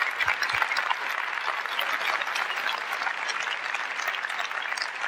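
Large audience applauding, the clapping slowly dying away.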